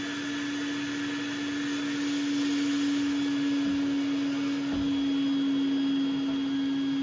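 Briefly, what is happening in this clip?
Vacuum running steadily, sucking sludge out of a high-efficiency gas furnace's condensate trap and drain lines.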